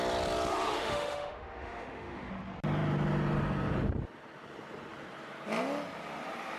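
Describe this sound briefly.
Car engines at high speed during a highway roll race: long stretches of steady engine drone.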